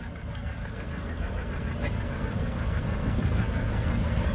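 1959 John Deere 730's two-cylinder engine running with a steady beat of about six pulses a second, getting steadily louder.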